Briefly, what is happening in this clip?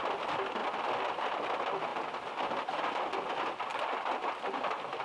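Heavy rain falling on the metal roof of a VW Beetle, heard from inside the car: a steady, dense patter of drops.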